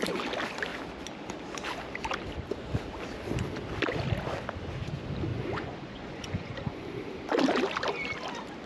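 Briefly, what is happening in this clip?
A hooked trout splashing at the surface near the bank in a string of short separate splashes.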